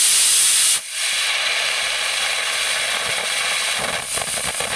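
Estes black-powder model rocket motor firing nozzle-up on a static thrust stand: a loud rushing hiss that drops about a second in as the main thrust burns out, then a softer, crackling hiss as the delay grain burns, throwing smoke and sparks.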